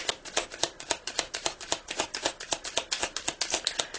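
Tarot cards being shuffled by hand: a fast, steady run of small card clicks.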